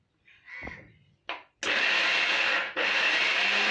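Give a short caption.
Electric mixer-grinder running in two short pulses, grinding soaked chana dal with chillies, curry leaves, ginger and cumin into a coarse paste without water. A few light knocks come first as the steel jar is seated and its lid pressed down.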